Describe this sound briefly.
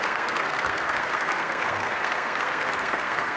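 Large crowd applauding steadily.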